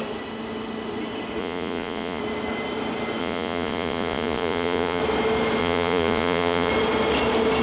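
Electric locomotive E10 1239 moving slowly on the rails with a steady electric hum and whining tones over the rumble of wheels, getting steadily louder as it comes closer.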